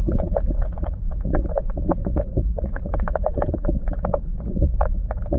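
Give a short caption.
Muffled underwater sound of a flowing river.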